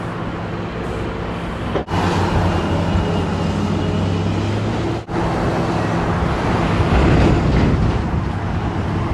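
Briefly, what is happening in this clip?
Diesel engine of a Cat tracked excavator running steadily under load as its demolition grapple works through building rubble, with rattling crashes of debris now and then. The sound breaks off abruptly for a moment several times.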